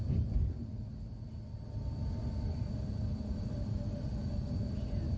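Steady low rumble of engine and road noise inside a moving vehicle's cabin, with a constant hum and a brief bump about half a second in.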